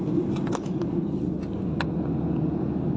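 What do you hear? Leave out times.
Steady airliner cabin noise at cruise: the low rush of the jet engines and the airflow around the fuselage, heard from a window seat. A few sharp clicks stand out over it.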